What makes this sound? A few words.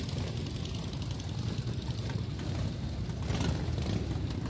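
motorcycle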